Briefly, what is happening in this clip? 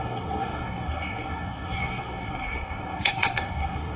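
Metal spoon clicking against a bowl while eating.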